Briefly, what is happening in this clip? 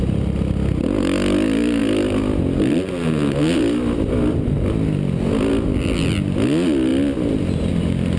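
Honda CRF450R's single-cylinder four-stroke engine being ridden hard around a motocross track.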